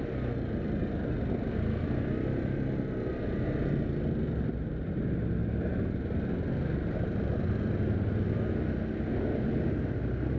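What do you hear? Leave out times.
Yamaha Grizzly 700 ATV's single-cylinder engine running while riding, its pitch rising and falling with the throttle.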